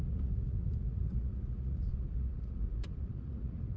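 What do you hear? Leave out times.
Car engine and tyre rumble heard from inside the cabin while driving.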